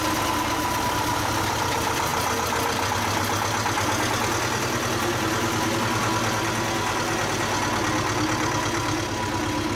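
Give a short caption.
Two-cylinder air-cooled diesel of a T-25 Vladimirets tractor running steadily as the tractor drives off.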